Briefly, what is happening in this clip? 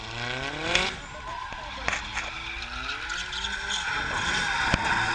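Drift car's engine revving up and falling back over and over while its rear tyres squeal in long slides.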